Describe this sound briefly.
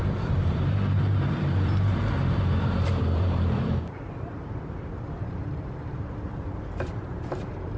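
Chef's knife chopping green bell pepper on a wooden cutting board, a sharp knock with each stroke.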